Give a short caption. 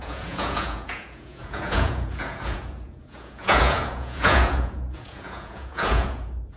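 A steel sectional garage door on extension springs being moved by hand along its tracks: about seven knocks and thumps, with rollers and panels rattling in between, as the door's spring balance is checked.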